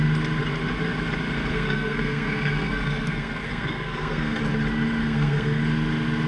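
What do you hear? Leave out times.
Plow truck's Detroit Diesel engine running under load.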